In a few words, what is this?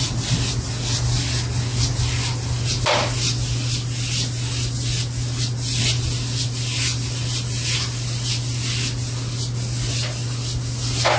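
paintbrush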